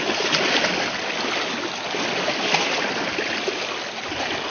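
Small waves lapping and splashing at the shoreline: a steady, uneven wash of water.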